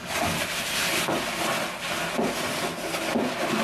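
Packaging in a cardboard box rustling and crinkling as a hand digs through it, with a few sharp crackles about a second apart.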